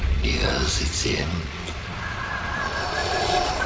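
A quiet stretch of movie-trailer soundtrack: a breathy, whispered voice in the first couple of seconds, then a held high tone, over a steady low hum.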